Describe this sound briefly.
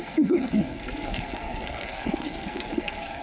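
Muffled rush of water around a camera held underwater.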